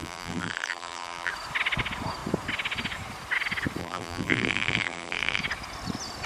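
Frogs croaking in a pond: a series of short rattling croaks, about eight of them, each a quick run of pulses.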